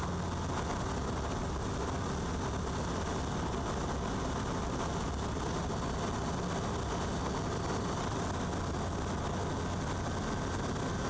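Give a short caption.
Single-engine light aircraft's engine and propeller running steadily in flight, a loud, even drone heard from inside the cockpit.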